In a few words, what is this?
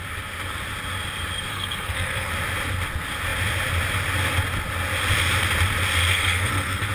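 skiing wind noise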